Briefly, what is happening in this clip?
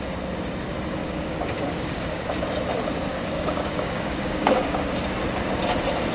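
Train of MÁV Bz coaches hauled by an M47 'Dacia' diesel locomotive rolling past close by.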